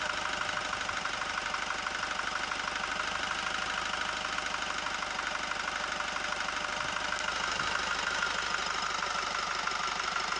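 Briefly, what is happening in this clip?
A 2008 Nissan Navara D22's 2.5-litre four-cylinder turbo-diesel idles steadily, heard close up in the engine bay.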